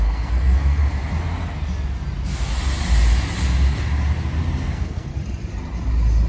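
Coach bus's diesel engine rumbling as the bus pulls away, with a burst of air hiss about two and a half seconds in.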